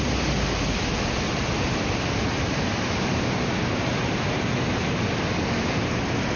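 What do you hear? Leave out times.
Large waterfall on the Awash River, falling water rushing steadily and loudly.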